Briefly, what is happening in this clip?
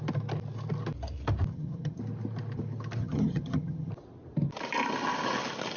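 Brown eggs set one by one into a plastic egg tray, the shells clicking and tapping against the plastic in quick, irregular taps.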